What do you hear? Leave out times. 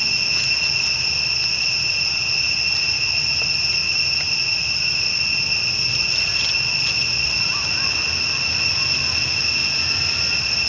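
A steady, high-pitched drone of insects, one unchanging whine, over a low outdoor rumble.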